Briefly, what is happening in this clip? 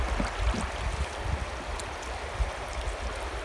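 River water rushing and lapping around a drifting raft, with wind buffeting the microphone in a low, gusting rumble. A few short, sharp slaps stand out.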